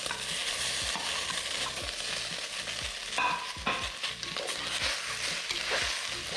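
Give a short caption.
Rice and raw chicken pieces sizzling in butter in a hot aluminium pressure cooker, stirred with a steel spoon that scrapes and clicks against the pot many times.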